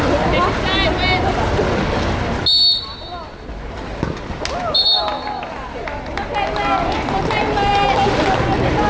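Spectators and players chattering and calling out around a water polo pool, with two short referee whistle blasts, the first about two and a half seconds in and the second about two seconds later.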